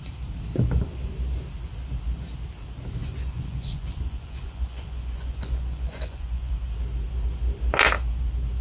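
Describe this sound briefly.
Metal-on-metal handling of the cutting head of old electric sheet metal shears being taken apart with an Allen key.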